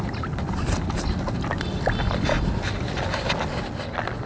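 Hands rinsing in shallow water: light splashes and drips over a steady low rumble.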